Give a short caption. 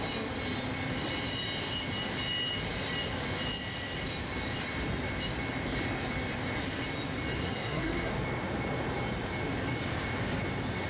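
Double-stack intermodal freight train rolling steadily past: a continuous loud rumble of wheels and cars on the rails.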